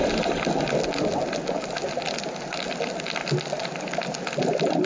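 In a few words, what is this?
scuba bubbles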